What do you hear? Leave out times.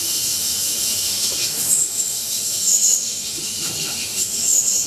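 A large aluminium vessel spinning on a lathe while a hand-held cutting tool shaves metal from its inside: a steady hiss over the low hum of the lathe, with a few short clicks.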